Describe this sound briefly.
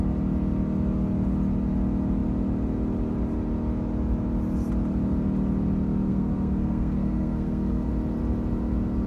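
Cabin noise of an Airbus A380-861 with its Engine Alliance GP7200 turbofans at high power during takeoff and climb: a steady drone with a strong low hum that holds even throughout.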